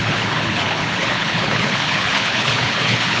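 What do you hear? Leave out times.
OO gauge model trains running on the layout.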